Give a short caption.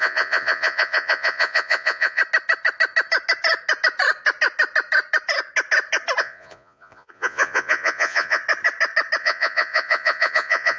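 Chukar partridge calling.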